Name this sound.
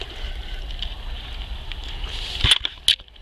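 camera handling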